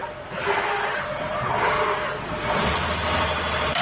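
Toyota forklift engine running under load as the forklift climbs steel ramps onto a flatbed truck, with a steady low hum deepening for about a second near the end.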